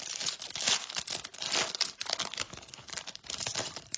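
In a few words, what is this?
card pack wrapper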